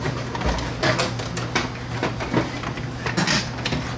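Scattered clicks and knocks of a VCR circuit board and its plastic and metal chassis parts being handled as the board is lifted out and stood on end, the loudest knock a little past three seconds in.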